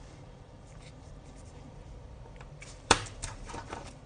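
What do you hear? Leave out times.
Scattered small clicks and taps of a precision screwdriver and hinge covers being worked off a MacBook Pro's hinges.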